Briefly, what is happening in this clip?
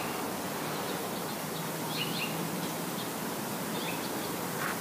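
Small birds chirping faintly.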